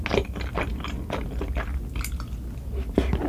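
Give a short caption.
Close-miked wet chewing and smacking of very chewy bunmoja, thick sweet-potato-starch noodles in cream sauce: many small irregular sticky mouth clicks.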